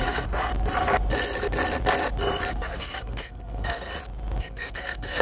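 Bench grinder wheel grinding the rusty steel head of an old hatchet, a continuous rough grinding with a few brief breaks between passes, over the low running hum of the grinder's motor.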